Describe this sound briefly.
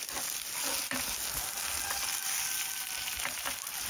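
Eggs frying in a nonstick pan on a camp stove.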